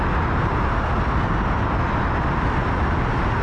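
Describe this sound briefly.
Steady road noise of a car driving through a motorway tunnel: tyre and engine noise at constant cruising speed, with a steady whine underneath.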